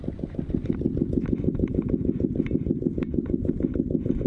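A small engine running steadily with a fast, even low chugging, with scattered light clicks over it.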